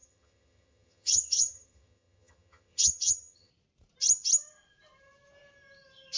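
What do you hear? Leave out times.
Van Hasselt's sunbird chirping.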